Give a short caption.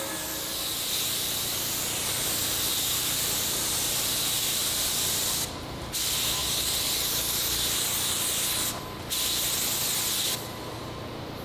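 Spray gun spraying PVA (polyvinyl alcohol) release film onto composite molds.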